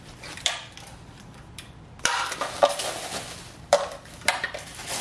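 Plastic packaging and bubble wrap rustling and crinkling as a food chopper is unwrapped, with a few sharp clacks of its hard plastic parts. The crinkling gets louder about two seconds in.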